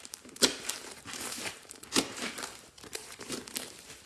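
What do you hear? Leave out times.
Hands squeezing and kneading a large mass of thick green slime, which crackles and pops in irregular bursts as trapped air is pressed out.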